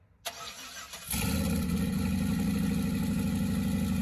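Turbocharged LS V8 in a Chevy S-10 cold-started: the starter cranks it for under a second, then it catches about a second in and settles into a steady idle.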